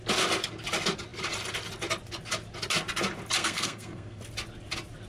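Crinkling of a plastic bag and the rustle and scrape of a thin copper capillary tube being uncoiled and pulled straight by hand: a run of irregular crackles and scratches.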